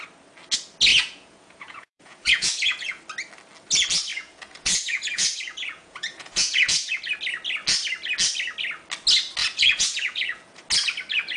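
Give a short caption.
A pair of budgerigars mating, giving a fast, unbroken run of high chirps and chattering warble.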